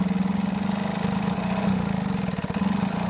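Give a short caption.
Small 2 hp outboard motor running and surging.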